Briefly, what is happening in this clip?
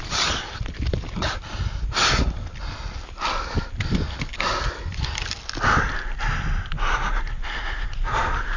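Mountain bike ridden fast down a rough dirt and rock trail, heard from a helmet camera. Wind rumbles steadily on the microphone, and the tyres and frame clatter and knock over rocks and bumps.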